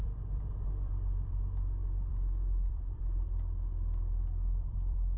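Semi truck's diesel engine running with a steady low rumble, heard from inside the cab while the truck drives slowly.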